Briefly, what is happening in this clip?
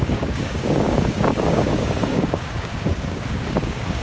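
Wind buffeting the microphone over choppy sea, with water rushing and splashing against the boat.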